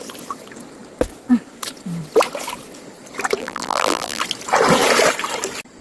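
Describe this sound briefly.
Water sloshing and splashing in a shallow stream.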